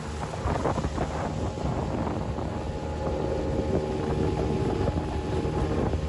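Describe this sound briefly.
The motor of a small open boat running steadily under way, with wind buffeting the microphone.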